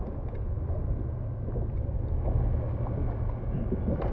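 Wind buffeting the microphone: a steady, choppy low rumble, with a brief knock shortly before the end.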